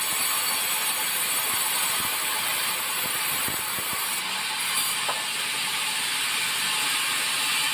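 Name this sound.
band saw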